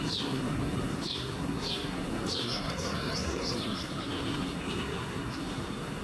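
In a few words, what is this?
bird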